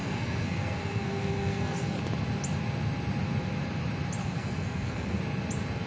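Outdoor garden ambience: a steady low rumble with short, high, falling chirps every second or two.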